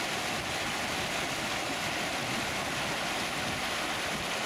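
Fast, shallow mountain stream rushing over rocks, a steady, close rushing noise.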